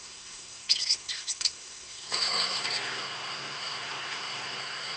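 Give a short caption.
Logan metal lathe running while a twist drill in the tailstock chuck is fed through a cast iron blank.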